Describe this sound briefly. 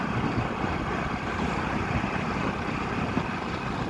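Steady rush of wind and road noise from a moving motorcycle, with wind buffeting the microphone.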